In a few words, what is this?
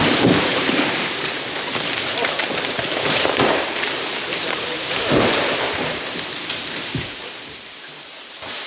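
falling tree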